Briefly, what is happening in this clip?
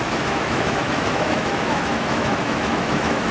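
Muller Martini PrimaPlus saddle stitcher running: a loud, steady, dense mechanical clatter as signatures are carried along the gathering chain and through the stitching heads.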